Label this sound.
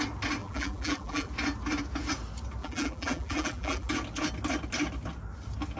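ratchet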